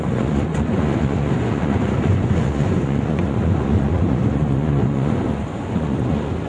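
Wind rumbling steadily on the microphone, with water and boat noise underneath.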